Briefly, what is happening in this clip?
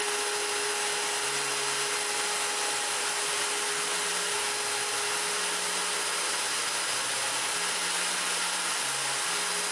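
High-Z S-1000 CNC router engraving wood with a 0.7 mm engraving bit: the spindle runs at a constant 25,000 rpm with a steady high whine and hiss.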